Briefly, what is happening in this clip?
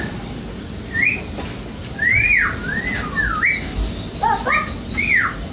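Caged Javan myna (jalak kerbau) singing a run of short whistled notes, each sweeping up and down in pitch.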